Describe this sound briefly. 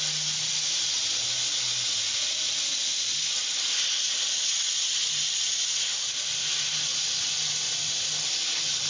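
Steady, loud hiss of assist gas blowing through the nozzle of a Z1325 laser cutting head as it cuts through acrylic sheet. A low hum comes and goes underneath.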